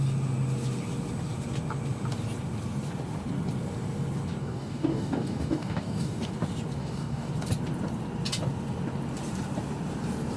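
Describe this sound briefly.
Cabin noise of an E7 series Shinkansen running: a steady low rumble with a faint whine that falls slowly in pitch as the train slows on its approach to the station, and a few small clicks and knocks.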